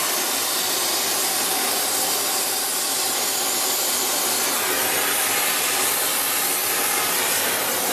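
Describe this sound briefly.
Oxy-acetylene torch with a rosebud heating tip burning against a metal pipe, an even, loud hiss that holds steady throughout, as the pipe is heated.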